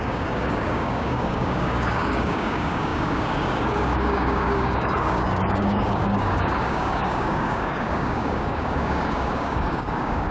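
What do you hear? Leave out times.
Steady rushing roar of the Paterson Great Falls waterfall, heard from a distance.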